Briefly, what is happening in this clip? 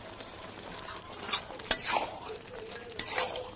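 Metal spatula stirring and scraping thick goat-intestine curry frying in a metal kadhai, over a steady sizzle.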